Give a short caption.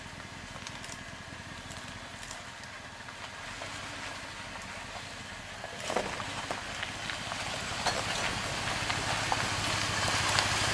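Toyota Land Cruiser engine running at low speed as it crawls down a rocky dirt trail, with tyres crunching over gravel and stones.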